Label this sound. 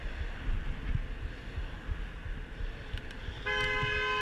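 vehicle horn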